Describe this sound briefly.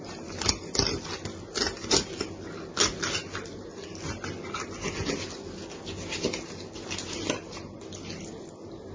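A knife cutting and scraping through a pink salmon on a cutting board.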